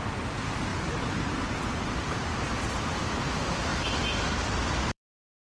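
Steady urban outdoor background noise, a low traffic-like rumble under an even hiss, that cuts off abruptly about four and a half seconds in, leaving silence.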